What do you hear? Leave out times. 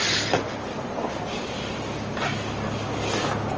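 BMX bike tyres on a concrete skatepark.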